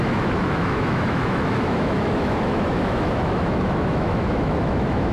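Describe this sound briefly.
Honda CBR600RR inline-four engine under way, with heavy wind rush on the helmet mic. Its pitch falls briefly.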